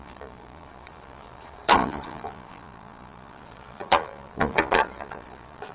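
A hockey dasherboard gate's steel latch knocking: one loud metallic clack that rings on briefly, then about two seconds later a quick run of four sharper clacks as the latch is worked by hand.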